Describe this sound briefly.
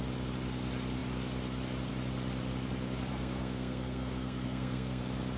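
Ferry's engine running steadily underway, a constant low drone with several even tones, over the rushing of its churning wake.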